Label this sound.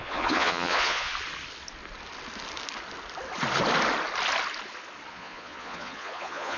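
lake waves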